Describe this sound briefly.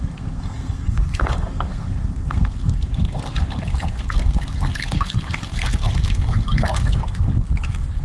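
Shallow running water splashing and trickling as a gloved hand stirs and lifts stones and gravel on a creek bed, with knocks of stone on stone.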